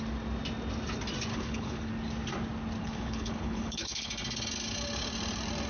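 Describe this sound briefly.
Subway station ambience: a steady low hum with scattered clicks and knocks.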